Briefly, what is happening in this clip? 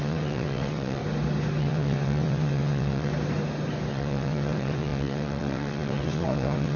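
Steady low hum and noise of laundromat machines running, the hum dropping out briefly a few times and coming back.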